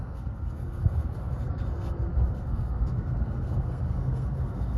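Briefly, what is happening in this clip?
Detail brush scrubbing degreaser-coated engine parts: faint scratching, rubbing and light taps, heard over a steady low rumble.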